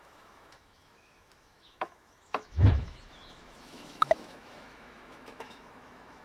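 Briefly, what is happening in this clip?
Cooking sounds in quick succession: a few knocks and one heavy thump.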